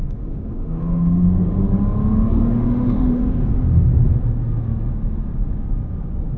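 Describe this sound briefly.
Twin-turbocharged 6.0-litre W12 of a 2023 Bentley Flying Spur Speed at cruise: a steady low drone of engine and road.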